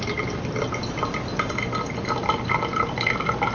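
Hot water poured in a thin stream from a stainless thermos into the reservoir of a ceramic shaving scuttle: a steady trickle with many small splashing plinks as it fills.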